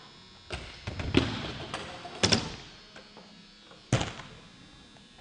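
BMX bikes landing on wooden ramps: a string of about five sharp thuds and clanks, the loudest about a second and a half and two and a half seconds in, each echoing briefly in the large hall.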